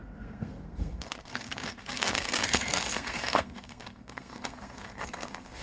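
Plastic wrapping crinkling as it is handled, in a dense crackling spell that builds from about a second in and stops abruptly about three and a half seconds in, then lighter rustling.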